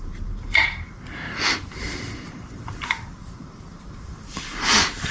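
Timing chain and cam sprocket being handled on an LS engine's front end: one sharp click about a second in, then a few soft rustling noises and a brief hiss near the end.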